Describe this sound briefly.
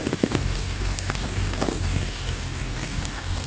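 Steady rain: separate drop hits over an even hiss.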